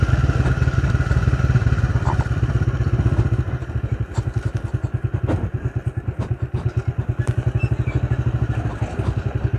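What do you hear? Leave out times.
A vehicle's engine running steadily at low revs while it travels, with rattling from a rough road.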